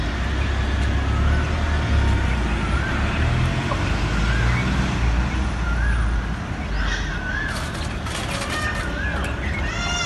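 Aseel chickens calling: short rising-and-falling peeps about once a second, with a louder, higher call about nine and a half seconds in, over a steady low rumble.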